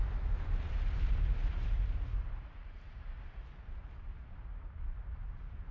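Loud low rumble with a rushing hiss that drops to a quieter level about two and a half seconds in.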